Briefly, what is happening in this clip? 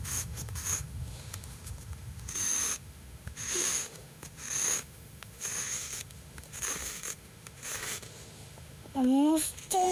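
A stick of sidewalk chalk scraping over concrete pavement in many short, irregular strokes as letters are written.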